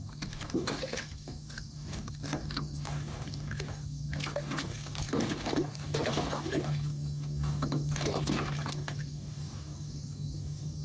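Irregular clicks, knocks and light splashes as a white perch is handled and unhooked against the side of an aluminum boat, the sharpest knock about halfway through, over a steady low hum.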